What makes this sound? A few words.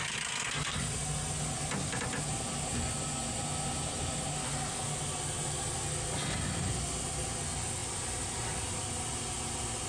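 train toilet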